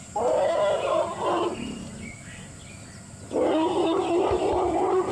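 African elephant trumpeting twice: a call of just over a second about half a second in, then a longer one starting about three and a half seconds in.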